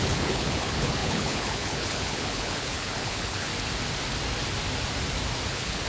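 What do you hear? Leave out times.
Heavy rain pouring down onto paving, trees and shelter roofs as a steady, even hiss.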